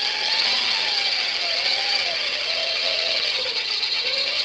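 Radio-controlled Unimog crawler truck's motor and geared drivetrain whining as it drives, the pitch rising and falling with the throttle over a steady gear hiss.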